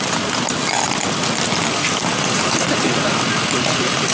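Indistinct crowd voices with scattered sharp clicks and knocks.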